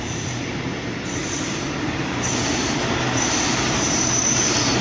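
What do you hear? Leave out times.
Push-pull Intercity train passing along the platform.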